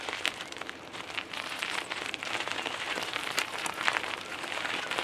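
Bicycle tyres rolling over a gravel path: a continuous crunching crackle of small stones with many tiny clicks.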